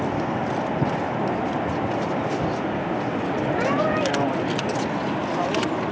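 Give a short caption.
Indistinct chatter of several people over a steady background rush.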